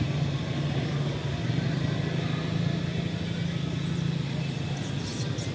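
Steady low engine hum, with a short high chirp and a few brief high clicks near the end.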